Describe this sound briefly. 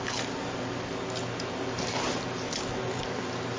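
Knife slicing raw beef on a plastic cutting board: wet, squishy cuts with scattered clicks and knocks as the blade meets the board.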